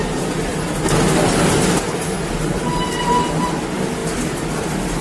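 Popcorn production line machinery running with a steady hum. About a second in, a loud hiss cuts in, lasts about a second and stops abruptly, and a faint short high tone sounds about three seconds in.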